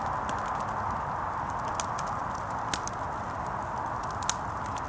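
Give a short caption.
Wood campfire in a fire ring giving a few faint, scattered pops and crackles over a steady rushing noise.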